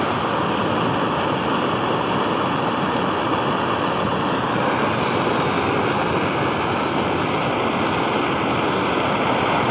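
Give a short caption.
Small SOTO gas canister stove burning under a metal mug with a steady hiss and a faint whistle.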